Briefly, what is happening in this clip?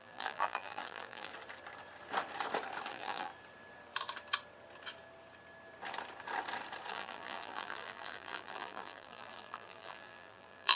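Oil-soaked friction and steel clutch plates from a Barnett kit being slid one by one onto the clutch hub of a Honda VTX1800. Scattered light metallic clicks and clinks, with stretches of rustling from gloved hands.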